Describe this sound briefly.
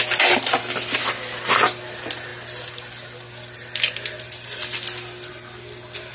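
Cardboard box and foil wrapper of a block of cream cheese being torn open by hand.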